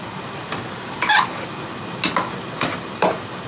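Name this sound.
frying pan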